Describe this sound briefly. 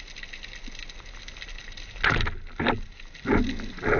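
Underwater recording near a speargun: mostly hushed water with a faint high steady hum.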